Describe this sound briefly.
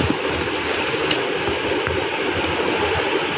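A steady rushing noise, with a few faint light ticks of a paper sheet being creased and pressed flat by hand.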